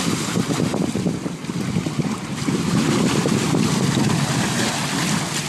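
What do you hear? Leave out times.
Water sloshing in a shallow inflatable pool under clear plastic water-walking balls rolling on it, with crackling rustles and bumps of the ball plastic and wind noise on the microphone.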